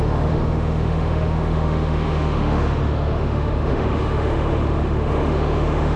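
Road vehicle driving along: a steady, even low engine drone with road noise.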